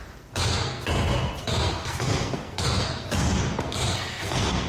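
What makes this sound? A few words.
tap shoes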